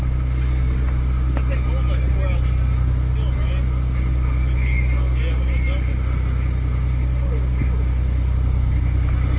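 Sportfishing boat's engines running with a steady low drone while the boat holds position during a tuna fight.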